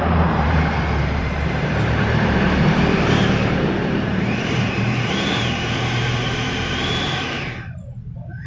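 A 70mm 12-blade electric ducted fan on a 3S LiPo, running in a foam model jet: a loud rushing whine whose pitch rises and falls with the throttle, then is cut back sharply about seven and a half seconds in.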